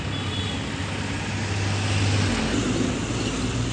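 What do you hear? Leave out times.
Road traffic: engines of trucks, auto-rickshaws, motorbikes and cars passing over a steady roadway hum.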